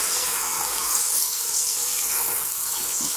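Butter-and-flour roux sizzling with a steady high hiss in a hot pan as white wine is poured in to deglaze it.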